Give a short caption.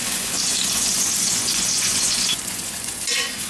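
Meatballs and shiitake mushrooms sizzling in hot oil in a stainless steel frying pan.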